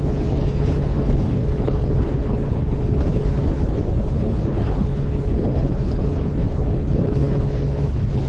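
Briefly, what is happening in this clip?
Motorcycle engine running at road speed, its note easing down in pitch in several steps over the stretch, under heavy wind rush on the camera microphone.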